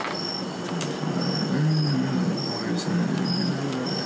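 Soft clicks and rustles of Bible pages being handled, with faint short high chirps repeating about twice a second throughout. A low murmured voice comes in briefly about halfway through.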